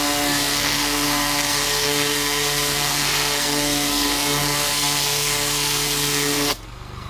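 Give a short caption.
A 4,000 PSI pressure washer blasting water through a zero-degree tip onto a deer hide: a loud spray hiss over the running engine.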